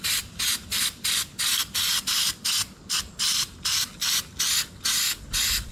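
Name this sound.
spray can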